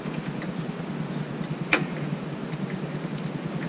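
Light scattered clicks and taps of hands working on parts in a Jeep's engine bay, with one sharper click about two seconds in, over a steady low hum.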